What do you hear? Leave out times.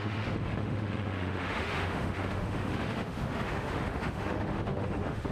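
Quadcopter's motors and propellers whirring steadily, heard from the camera on board, with wind buffeting the microphone.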